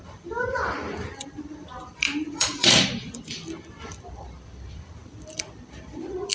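Sharp clicks and knocks of a hot glue gun being handled on a hard tabletop: a cluster of loud knocks about two and a half seconds in, then scattered lighter clicks.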